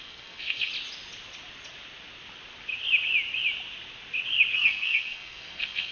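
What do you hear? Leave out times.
Small songbirds singing.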